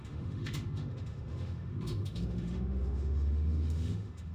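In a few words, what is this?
wire handling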